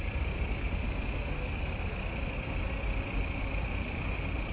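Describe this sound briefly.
Steady chorus of insects making a continuous high-pitched shrill.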